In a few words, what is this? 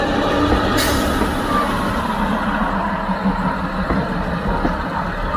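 railcar engine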